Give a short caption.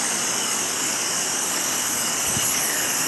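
Steady, high-pitched drone of forest insects, unbroken and even in level.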